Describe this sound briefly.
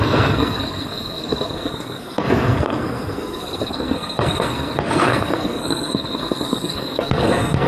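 Aerial firework shells bursting in a display.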